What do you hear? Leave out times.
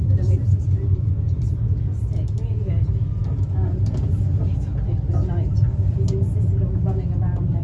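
Steady low rumble of a diesel-hauled passenger train running at speed, heard from inside a coach, with indistinct passenger voices over it.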